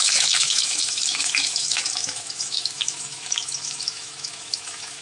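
Sliced onions sizzling in hot mustard oil with cumin and garlic, with scattered crackles; the sizzle is loudest at first, just after the onions go in, and slowly dies down.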